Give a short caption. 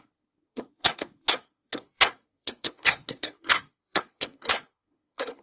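Small metal magnetic balls clicking together.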